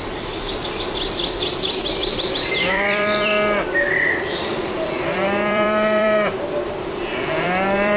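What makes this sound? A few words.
cow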